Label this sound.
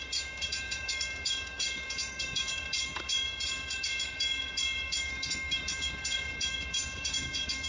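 crossing bell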